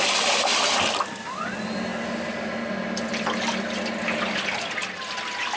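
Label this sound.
water tap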